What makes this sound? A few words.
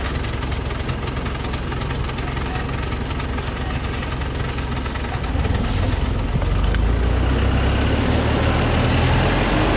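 truck engine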